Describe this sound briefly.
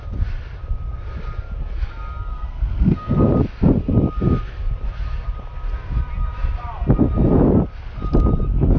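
Heavy construction equipment's reversing alarm beeping over and over at one high pitch, under loud wind buffeting on the microphone that surges several times.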